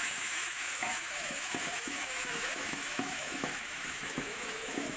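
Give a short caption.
Garlic sizzling steadily in hot oil in a large aluminium pot, stirred with a ladle that scrapes the pot again and again.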